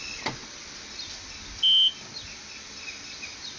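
Tractor dashboard warning beeper giving one short, steady, high-pitched beep about two seconds in, with the ignition switched on and the engine not yet started. A faint click comes about half a second in.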